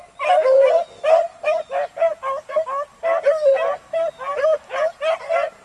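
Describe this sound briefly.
A pack of beagles baying continuously as they run a rabbit's scent trail, many short overlapping yelps with hardly a break.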